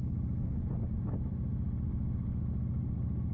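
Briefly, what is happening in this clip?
Motorcycle engine running at a steady cruising speed, a loud, even drone that holds one pitch.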